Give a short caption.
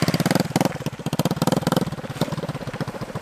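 Honda Wave step-through motorcycle's four-stroke single-cylinder engine running through a DIY exhaust as it pulls away and rides off, its exhaust beating in rapid, even pulses.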